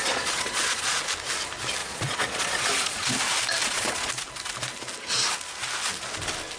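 A cloth rag rubbing and rustling over a bare aluminium Kirby vacuum motor hood, wiping off metal polish, with a few knocks as the metal part is turned over and handled. A faint steady whistle runs underneath.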